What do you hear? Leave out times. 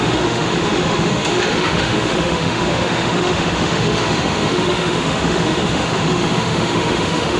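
Steady, loud drone of drilling rig machinery on the rig floor while tripping pipe.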